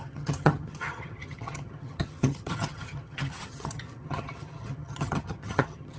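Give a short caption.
Cardboard toy box and its packaging being handled.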